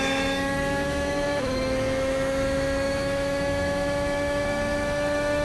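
Formula 1 car's engine at high revs under acceleration. The pitch climbs slowly and steadily, with one quick upshift about one and a half seconds in, as in a high gear on a straight.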